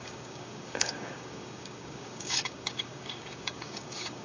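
Metal pick tool prying at a desoldered chip on a circuit board: a few light clicks and ticks, with a short scrape about halfway through.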